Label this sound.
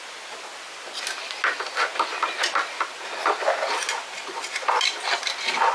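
tool handling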